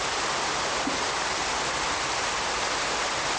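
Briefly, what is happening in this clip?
Mountain river water rushing steadily over stones: an even, unbroken hiss.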